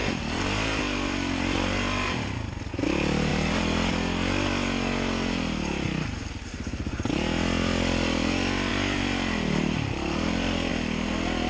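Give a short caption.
Dirt bike engine heard from the rider's helmet, its revs rising and falling with the throttle as it climbs a muddy, rocky trail. It drops off briefly several times and picks up again.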